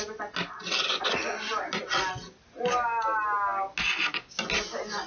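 Metal wire coat hanger being bent and twisted by hand, the wire clicking and scraping in a series of short, sharp knocks.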